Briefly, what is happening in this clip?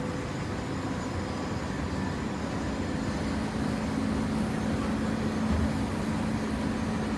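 Horizontal automatic hydraulic waste paper baler running: a steady machine hum with a few held tones.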